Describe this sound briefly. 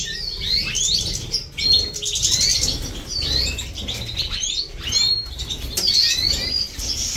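Many caged canaries and finches chirping and singing at once, a dense overlapping chorus of short calls and rapid trills with no pause.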